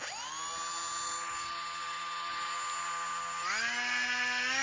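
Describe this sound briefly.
Electric RC plane's SunnySky 2216 1250kV brushless motor spinning an 8x6 prop.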